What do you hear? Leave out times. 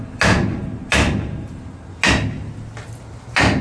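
Hammer blows on the seized front brake drum and wheel hub of an old pickup truck. There are about six hard metal strikes at uneven intervals, each with a short ring, meant to free the drum, which will not turn by hand.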